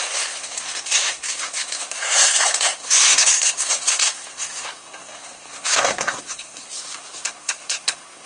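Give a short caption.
Scratchy rubbing and clicking of a polystyrene foam block being handled as a wire rudder shaft is pushed into it and glued.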